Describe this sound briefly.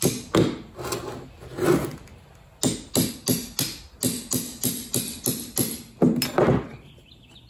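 Hammer striking a punch to drive the pad retaining pins out of a Porsche 996 / Boxster S rear brake caliper.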